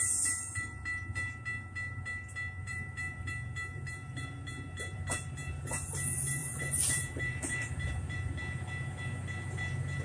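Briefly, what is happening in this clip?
Metra bilevel commuter train rolling past as it leaves the station, its wheels clicking rapidly and evenly over the rail joints, with a steady high tone throughout.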